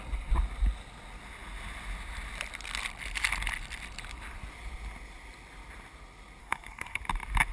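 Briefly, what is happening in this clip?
Seawater sloshing and splashing around a surfboard as a surfer paddles with his arms, heard close up from a helmet-mounted camera.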